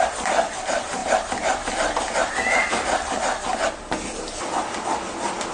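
Wooden spatula stirring and scraping thickening mango pulp around a kadai, an irregular rubbing scrape with a few light knocks against the pan near the start.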